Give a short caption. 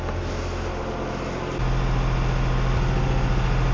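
Engine driving a Trioliet Gigant 700 self-loading feed mixer, running steadily with a low hum whose pitch and level shift several times as the load changes.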